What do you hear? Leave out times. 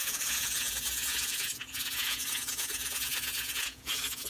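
Fine 1500-grit sandpaper rubbing on the plastic body of a Heddon Super Spook Jr. fishing lure in short back-and-forth strokes, scrubbing off rust stains left by the old hooks.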